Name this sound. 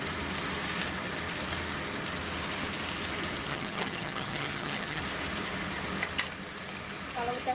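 frying food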